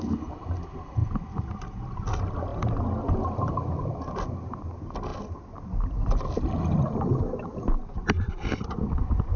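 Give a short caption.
Underwater noise heard through a diver's camera housing: an uneven low rumble that swells and fades, with bubbling from the diver's exhaled breath and scattered knocks and scrapes against the housing.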